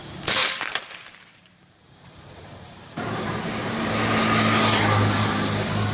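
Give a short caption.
Two shots from a PCP air rifle, each a sharp crack.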